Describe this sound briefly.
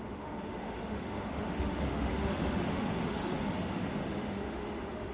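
Italian FS E652 electric locomotive running on its own past close by, its wheels and running gear rumbling on the rails.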